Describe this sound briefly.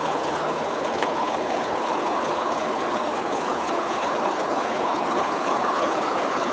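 Long G-scale model freight train rolling on garden-railway track, a steady rolling rattle of many cars' wheels on the rails.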